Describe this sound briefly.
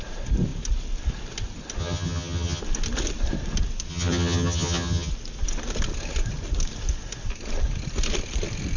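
Giant mountain bike ridden over a dirt trail: tyres crunching on the ground, with frequent clattering and rattling of the bike over roots and bumps and a steady low rumble throughout.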